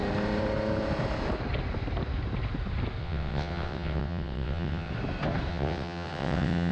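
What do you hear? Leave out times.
BMW K1600GTL's inline six-cylinder engine running under way.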